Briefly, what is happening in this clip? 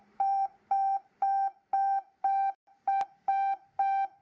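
The 200-watt PA siren of an ambulance light bar runs through its tones.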